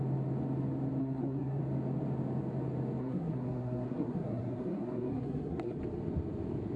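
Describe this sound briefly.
Steady drone of an aircraft's engines and airflow inside the cockpit, with a low hum, as the aircraft rolls along the runway.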